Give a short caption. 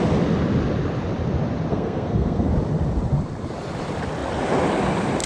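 Sea waves surging and breaking on the rocks.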